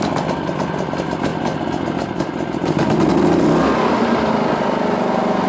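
Small petrol engine of a WAKITA HPG2300is inverter generator catching on the recoil pull with the choke on and running. Its speed and loudness rise about two and a half seconds in, then hold steady.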